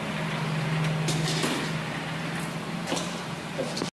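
A steady low hum, with a few faint clicks and rustles.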